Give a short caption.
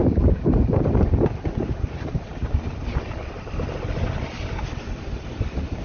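Wind buffeting the microphone outdoors.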